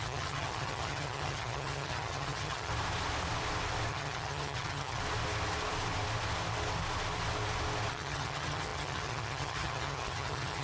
Povilai, Lithuania, the small dam
Small dam at a pond.